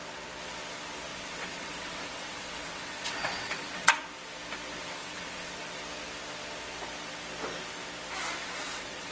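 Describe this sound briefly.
Scattered soft handling noises as chunks of clay are pulled off a sculpture's armature, over a steady low room hum.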